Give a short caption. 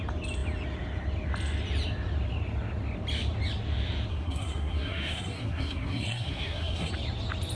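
Birds chirping and calling.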